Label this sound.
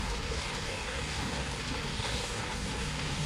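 stream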